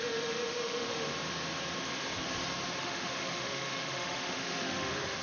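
Steady whirring hum of workshop machinery, with a few faint steady tones running through it.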